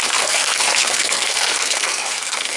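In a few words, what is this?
water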